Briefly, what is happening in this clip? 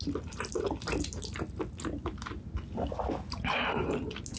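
Close-miked wet chewing and lip-smacking of black bean noodles and spicy stir-fried baby octopus: a fast, steady run of sticky clicks.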